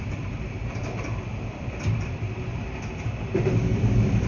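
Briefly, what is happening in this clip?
JR Kyushu BEC819 series DENCHA battery-electric train running along the track, a steady rumble of wheels on rail with a faint steady hum and occasional light clicks.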